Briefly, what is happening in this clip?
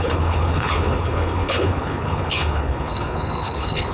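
Scattered light clicks and knocks of household handling over a low steady hum.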